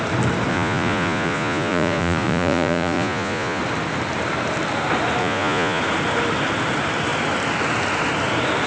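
Heavy rain falling steadily on trees and paving, a dense even hiss.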